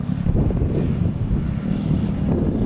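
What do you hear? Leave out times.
Dirt bike engines on a motocross track, their pitch rising and falling as the riders work the throttle.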